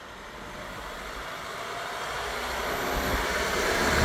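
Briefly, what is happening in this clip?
Mercedes-Benz Unimog U 5023 expedition truck driving past.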